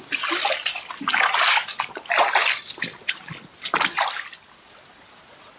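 Shallow river water splashing in a quick irregular series of splashes and sloshes, stopping about four and a half seconds in.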